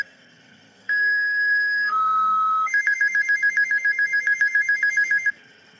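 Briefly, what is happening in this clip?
Fire dispatch two-tone sequential paging tones coming through a Unication G5 pager's speaker.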